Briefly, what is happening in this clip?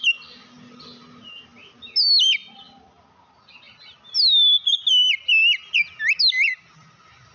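Oriental magpie-robin singing.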